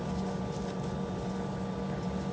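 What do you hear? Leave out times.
Steady low hum with a few faint scattered ticks.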